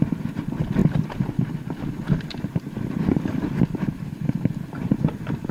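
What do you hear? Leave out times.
Mountain bike descending a rough trail.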